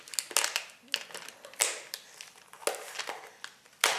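Hands handling a taped clear plastic tub full of glass marbles: irregular crinkling and sharp clicks of the plastic lid and tape, with marbles shifting inside.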